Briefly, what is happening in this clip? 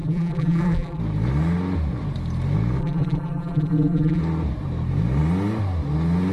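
Rock-crawling buggy's engine revved in repeated short throttle blips, each rising and falling in pitch, while the buggy works up a steep rock face.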